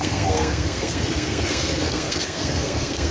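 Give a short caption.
Low rumble of wind buffeting a handheld phone's microphone, mixed with car engines and traffic around a parking lot, with scattered clicks and faint voices now and then.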